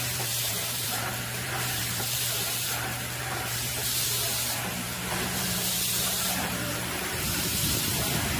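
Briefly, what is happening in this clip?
Vibratory bowl feeder running with a steady low hum while small stamped steel nuts rattle along its track, together with an automatic tapping machine.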